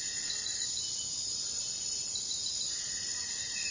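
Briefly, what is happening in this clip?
Insects chirring steadily in a high-pitched chorus.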